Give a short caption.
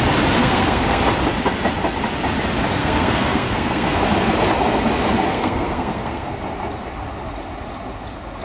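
Covered freight wagons of a long goods train rolling past close by, their steel wheels clattering over the rails.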